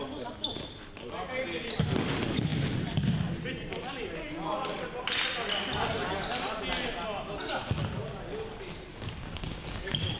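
Futsal game sounds in a sports hall: the ball being kicked and thudding on the hard floor, with indistinct player calls in between.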